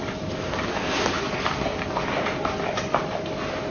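Staffordshire bull terrier puppy chewing a slice of bread: faint, irregular small clicks and crunches, with one sharper click about three seconds in, over a faint steady hum.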